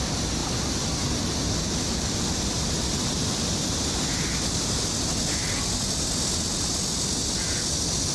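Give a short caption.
Steady high-pitched insect drone in forest.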